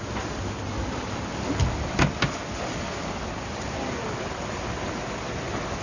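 Heavy rain pouring down steadily in a thunderstorm, with a few sharp knocks close together about two seconds in.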